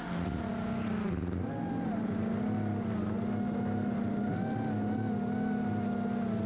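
An iFlight DC5 FPV quadcopter's brushless motors and propellers whining in flight, the pitch rising and falling with the throttle and dropping briefly about one and a half seconds in.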